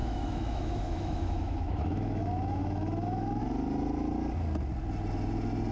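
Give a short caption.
Honda NC750X motorcycle's parallel-twin engine running while the bike is ridden.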